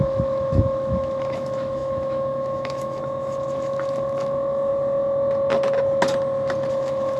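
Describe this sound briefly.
A steady machine hum holding one mid-pitched tone with a fainter, higher tone above it, with a few light clicks and knocks now and then.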